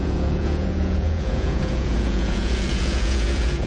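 Cabin noise of a moving car: a steady low engine and road rumble, with a hiss of passing air that builds in the second half and fades near the end.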